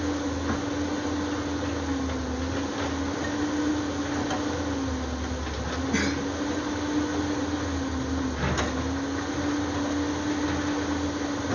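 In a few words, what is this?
excavator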